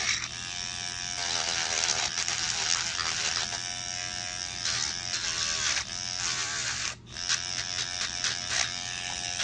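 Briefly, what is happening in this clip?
Electric nail drill running continuously, its small motor buzzing as the bit grinds the sharp corners off cured UV-resin earrings.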